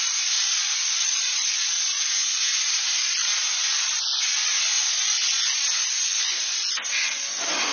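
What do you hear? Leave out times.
CNC plasma cutting torch cutting through metal plate: a steady hiss of the plasma arc and its air jet.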